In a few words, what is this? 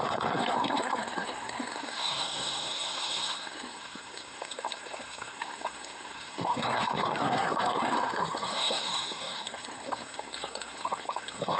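water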